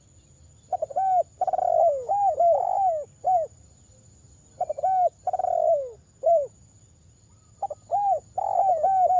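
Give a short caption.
Spotted dove cooing.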